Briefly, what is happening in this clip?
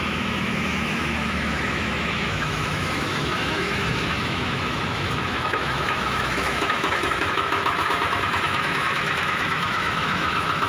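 Jiangfa R185 10 hp single-cylinder diesel engine running with a steady, rapid knock of its firing strokes.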